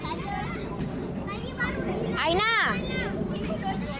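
Children's voices calling out across an open playing field during a game, with one loud, high-pitched shout about two and a half seconds in whose pitch rises and then falls, over a steady low background noise.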